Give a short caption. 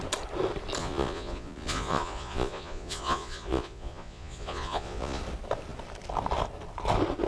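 A person biting and chewing frost-covered chunks of ice: a continuous run of crisp crunches and crackles.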